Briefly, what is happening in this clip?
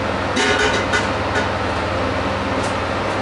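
Stainless steel pots and a metal pot lid clanking and ringing as they are handled and set down, in several separate knocks.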